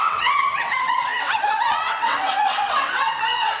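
Excited, high-pitched laughter picked up close by a handheld microphone.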